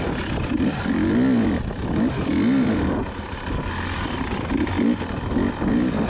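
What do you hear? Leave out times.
Husqvarna dirt bike engine under hard riding.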